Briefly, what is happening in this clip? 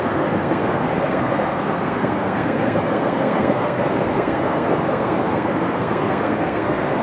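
Shallow mountain stream rushing steadily over rocks and small rapids.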